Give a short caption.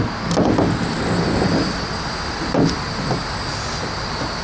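Golf balls set down one at a time on a ribbed plastic pickup truck bed liner.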